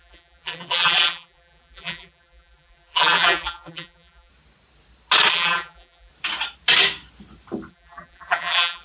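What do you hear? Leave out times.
A Lego candy machine's plastic mechanism clicking and clattering in about a dozen short, irregular bursts.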